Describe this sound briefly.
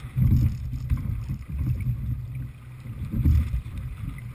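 Wind buffeting the microphone over water rushing past a sliding-seat rowing boat.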